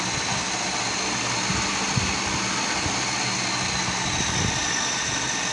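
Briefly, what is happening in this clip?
Vitamax VM 502 food processor's electric motor switched on and running with a steady high whine as cabbage is pushed down the feed tube onto the grater disc.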